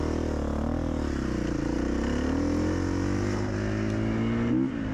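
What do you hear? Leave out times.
Enduro motorcycle engine running continuously while ridden off-road, its pitch repeatedly rising under throttle and falling back as the rider shifts and eases off.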